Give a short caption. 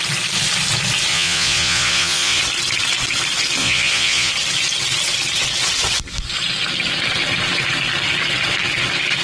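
Battered redfish fillets sizzling steadily as they shallow-fry in hot canola oil in a skillet.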